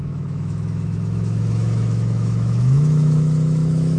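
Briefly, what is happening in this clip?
Turbocharged pickup truck engine under hard throttle, heard from inside the cab.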